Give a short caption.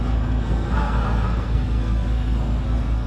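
Excavator's diesel engine running steadily, with a few sharp clanks and knocks scattered through.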